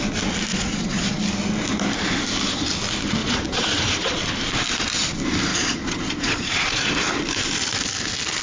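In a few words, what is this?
paper tearing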